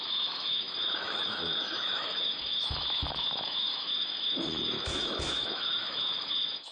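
Crickets chirring in a steady, finely pulsing high trill, with a few soft low thumps in the middle; the chirring drops away near the end.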